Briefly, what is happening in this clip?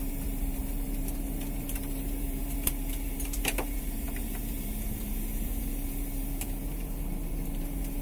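Fishing boat's engine running steadily with a low hum.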